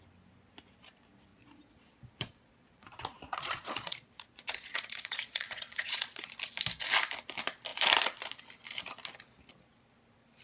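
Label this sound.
card pack wrapper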